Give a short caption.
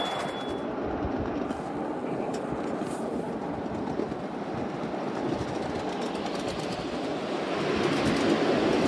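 Ride-on 1/8-scale miniature train running along the track, with steady wheel-on-rail clatter.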